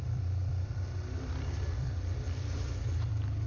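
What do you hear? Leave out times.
A vehicle's engine running steadily at low speed over a rough dirt track, with a deep, constant rumble underneath.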